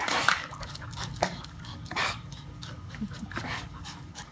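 A dog whimpering and giving a few short, sharp yips, the loudest in the first half second and another about two seconds in.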